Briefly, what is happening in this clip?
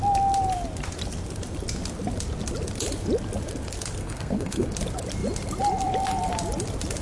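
Layered forest ambience of a bubbling cauldron.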